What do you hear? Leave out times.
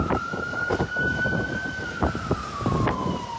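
Emergency vehicle siren wailing.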